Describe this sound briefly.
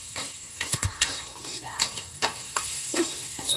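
Metal spatula scraping and knocking against a wok in repeated strokes as vegetables are stir-fried, with the oil sizzling steadily underneath.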